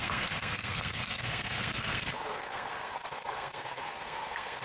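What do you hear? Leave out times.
Ground-meat köfte patties frying in hot vegetable oil in a grill pan: a faint, even sizzle with fine crackles.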